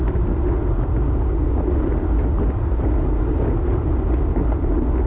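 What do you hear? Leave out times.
Steady wind buffeting and road rumble on a bike-mounted camera's microphone as a road bike rolls along a highway shoulder.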